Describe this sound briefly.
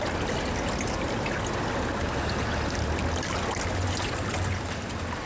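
River water lapping and splashing at the edge of the Rhine, small splashes over a low, steady rumble.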